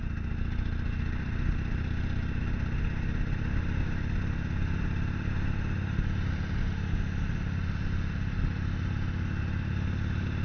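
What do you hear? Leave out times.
Harley-Davidson Sportster Forty-Eight's air-cooled 1200 cc V-twin running under way, heard from the rider's seat over a haze of wind and road noise.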